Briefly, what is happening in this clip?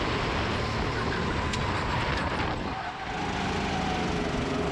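Rental kart engine heard from onboard at racing speed, its pitch climbing along the straights and dropping briefly several times as the driver lifts for corners.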